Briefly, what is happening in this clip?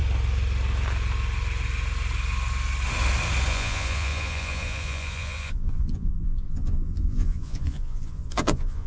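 Ford pickup truck running, heard from inside the cab as a steady low hum under a steady hiss.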